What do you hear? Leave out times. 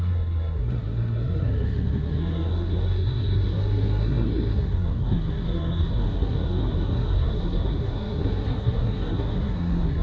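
Honda CB200X's single-cylinder engine running under way with wind rushing past.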